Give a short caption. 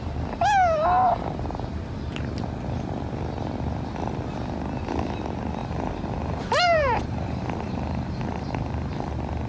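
Low steady cat purring with two short rising kitten mews.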